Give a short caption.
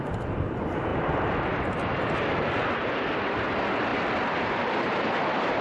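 Formation of Aermacchi MB-339 jet trainers flying overhead.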